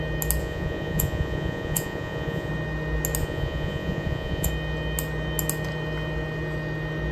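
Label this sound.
computer clicks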